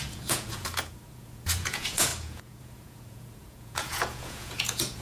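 Playing cards being dealt onto a wooden tabletop: several light taps and short slides as the cards are set down, the sharpest about two seconds in.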